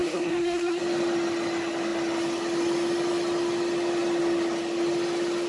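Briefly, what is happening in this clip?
Kärcher Puzzi 10/1 spray extractor's suction motor running steadily: a constant whine over the hiss of air being drawn through the nozzle.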